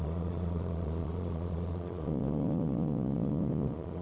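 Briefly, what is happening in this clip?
Semi-truck's diesel engine droning steadily, heard from inside the cab.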